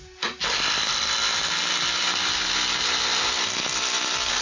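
DeWalt Atomic DCF850 cordless brushless impact driver driving a long screw into stacked 2x4 lumber, hammering steadily under load. A short burst comes first, then it runs continuously from just under a second in.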